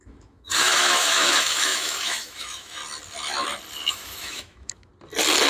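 Ratcheting hand tool clicking rapidly as fasteners on the motorcycle's gearbox case are turned. It starts about half a second in and runs in two spells with a short pause near the end.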